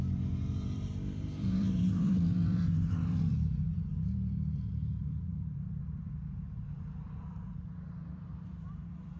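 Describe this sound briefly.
Road traffic passing close by.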